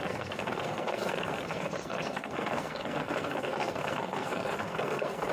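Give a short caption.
Plastic toy dump truck pulled on a string, its plastic wheels rattling steadily over rough concrete.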